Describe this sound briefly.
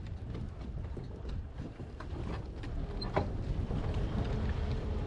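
Toyota Hilux pickup driving over rough desert ground, heard from the open bed: a low rumble with wind buffeting the microphone and scattered knocks and rattles from bumps.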